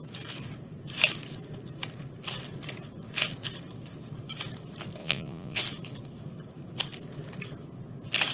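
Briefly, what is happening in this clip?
Blue nitrile-gloved hands kneading sticky polymer clay pieces into a ball: irregular crackles and clicks as the sticky clay and gloves pull apart.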